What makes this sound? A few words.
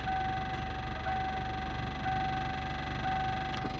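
car warning chime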